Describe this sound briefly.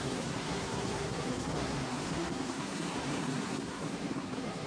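Steady rushing of monsoon waterfall and stream water.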